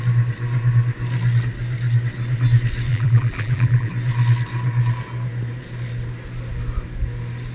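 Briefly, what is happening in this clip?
GEV ceiling fan running, its motor giving a steady low hum heard close to the motor housing.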